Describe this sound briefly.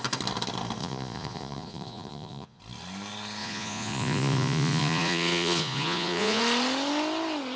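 Audi SQ5's turbocharged V6, fitted with a big aftermarket turbo, catless downpipe and Integrated Engineering catback exhaust, pulling hard.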